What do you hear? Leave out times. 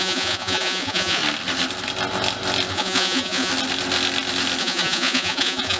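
Tractor engine running steadily while a tractor-mounted debarker strips bark off a Sydney blue gum log, a dense scraping, shredding noise over the engine.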